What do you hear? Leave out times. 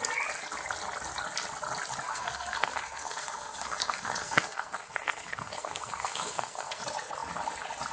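Thick rendang sauce simmering in a wok, a steady crackle of small bubbles popping and spitting.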